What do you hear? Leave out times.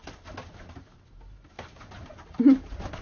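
Domestic pigeons cooing, with wing flaps and scuffling as one pigeon drives the others away.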